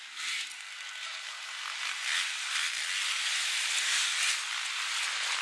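Supermoto motorcycle engines out on the track, heard as a rushing, hissing noise that swells and fades several times as the bikes ride and jump.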